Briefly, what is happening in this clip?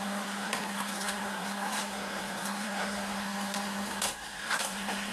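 Eumig R2000 film projector running with a steady hum, while its control-panel buttons and knob are clicked.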